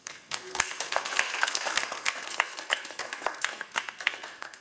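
Audience applauding, starting just after the opening and dying away near the end.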